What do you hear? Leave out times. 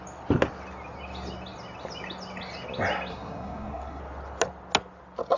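Knocks, taps and clicks of a folding solar panel being handled, opened out and folded against a deck table.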